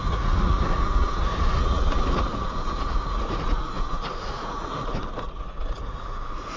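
Talaria Sting R MX4 electric dirt bike under way on a dirt trail: a steady high motor whine over a low rumble, easing off about halfway through.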